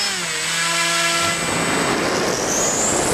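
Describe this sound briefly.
Electric motor and propeller of a TechOne Mercury RC plane, heard from its onboard camera with wind rushing past: a steady high whine.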